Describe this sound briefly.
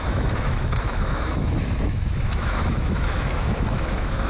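Wind buffeting a helmet or bike-mounted action camera's microphone and mountain-bike tyres rolling over a dry dirt trail at speed: a steady low rumble with a few short knocks from the bike.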